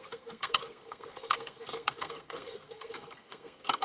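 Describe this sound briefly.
Scissors cutting through a plastic water jug: irregular crisp snips and crackles of the stiff plastic.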